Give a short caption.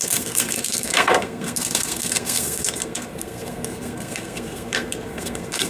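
Foil trading-card pack wrappers crinkling and tearing and cards being handled, in scattered bursts.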